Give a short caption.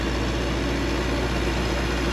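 Massey Ferguson 385 tractor's diesel engine running steadily under load while it drives a rotavator through a flooded paddy field, puddling the mud for rice transplanting.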